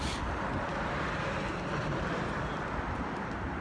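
City street background: a steady rumble of traffic with wind buffeting the phone microphone, and a brief high hiss about a quarter second in.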